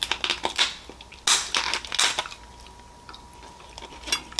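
Kitchen shears cutting through a cooked lobster's shell: a run of sharp cracks and snips, the two loudest about a second and a half and two seconds in, with a few softer snips near the end.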